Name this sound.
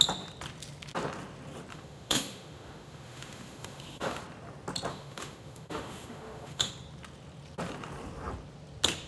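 knocks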